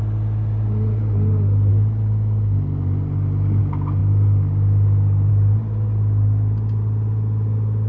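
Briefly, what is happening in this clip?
JCB 8018 mini excavator's diesel engine running steadily. Its note swells and dips with the hydraulic load as the boom digs and the machine shifts on its tracks, with a few short knocks of the bucket and steel.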